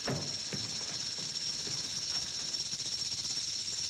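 A loud, steady high-pitched buzzing hiss with a thin whistle-like tone running through it.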